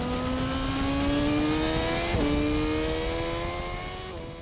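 Suzuki GSX-R1000R's 999.8cc four-stroke inline-four engine accelerating hard through the gears. Its pitch climbs steadily and drops at two upshifts, about two and a half seconds in and again near the end, then the sound fades away.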